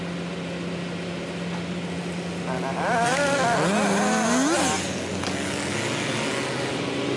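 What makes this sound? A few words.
chainsaw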